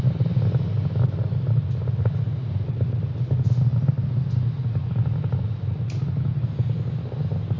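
Falcon 9 rocket's first-stage engines heard from the ground as a steady low rumble with faint crackling over it.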